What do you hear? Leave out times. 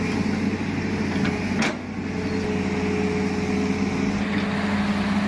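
Heavy diesel engines of an excavator and a loaded dump truck running steadily at close range.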